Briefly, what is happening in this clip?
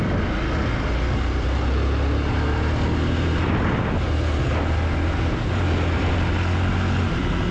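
Motorcycle running at road speed with steady wind and road noise.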